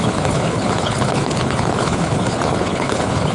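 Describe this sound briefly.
Steady rain falling on a stony riverbank, with many close raindrop ticks scattered throughout.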